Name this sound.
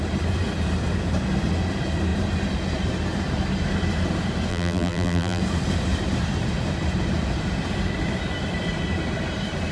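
freight train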